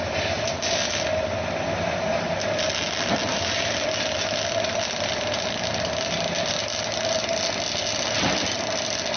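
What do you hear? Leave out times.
Robotic MIG welding arc on carbon steel: a steady, loud hiss of the arc.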